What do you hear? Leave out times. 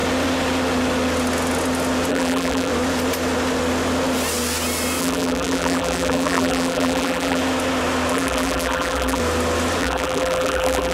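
Diesel engine and hydraulics of a single-grip forestry harvester running steadily under load, with a constant hum and whine while the Log Max harvester head works the trees.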